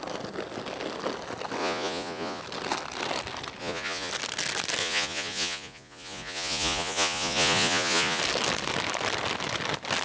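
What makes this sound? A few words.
chip bag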